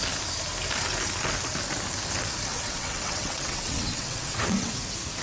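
Food sizzling in a frying pan, a steady hiss with faint crackles.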